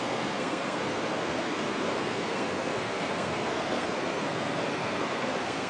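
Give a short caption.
Steady, even rushing of running water that does not change throughout.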